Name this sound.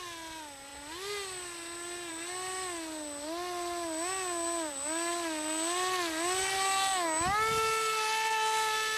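RC plane motor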